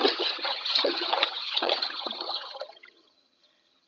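Shallow water splashing and sloshing in several surges as a man moves through it, dying away about three seconds in.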